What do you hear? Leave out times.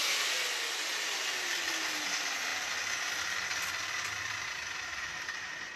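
Angle grinder with a cutting disc running loud and cutting through the steel spokes of a bicycle wheel to free the hub.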